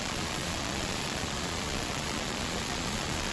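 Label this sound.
waterfall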